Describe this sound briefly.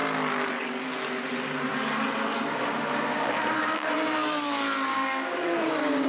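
GT3 race car engines, among them Porsche 911 GT3 R flat-sixes, accelerating hard out of a corner. The pitch climbs and drops back repeatedly as each car shifts up through the gears, and several cars pass one after another.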